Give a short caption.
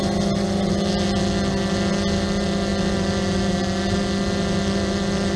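XK Detect X380 quadcopter's brushless motors and propellers running at a steady pitch, heard close up from the camera mounted on the drone.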